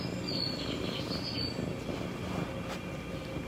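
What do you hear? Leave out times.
A young white cat purring faintly as it is stroked, a steady low rumble.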